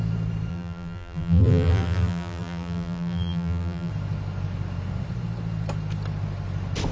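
An Audi saloon's engine running with a steady low hum, revved once about a second in, the pitch rising and then falling. A sharp clunk near the end, as the car door opens.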